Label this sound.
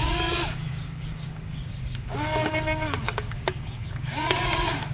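RC excavator motor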